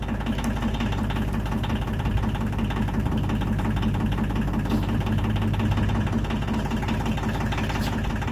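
Compact tractor engine idling steadily with an even, pulsing beat.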